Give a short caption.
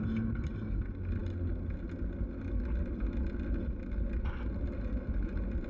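Mountain bike being ridden on a paved path, heard from a camera mounted on the bike: a steady low rumble of tyres and wind, with frequent small rattles and clicks from the bike.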